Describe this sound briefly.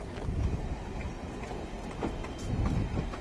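4-BIG coaches rolling past at low speed.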